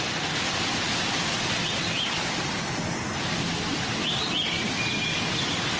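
Outdoor ambience: a steady hiss, with a few faint, short high chirps.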